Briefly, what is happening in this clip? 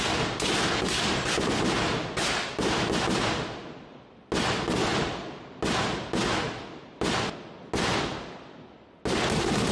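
Rapid rifle fire from several shooters firing carbines at once: strings of overlapping shots, each ringing out, broken by short pauses.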